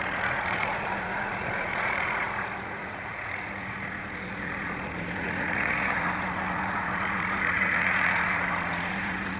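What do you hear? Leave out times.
MD 500-series light turbine helicopter hovering and moving slowly.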